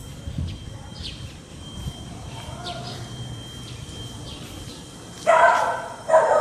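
A dog barking twice near the end, each bark drawn out to nearly a second, after a few faint bird chirps.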